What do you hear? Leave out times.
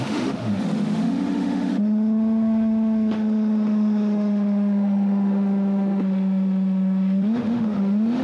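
1934 Auto Union racing car's supercharged V16 engine running.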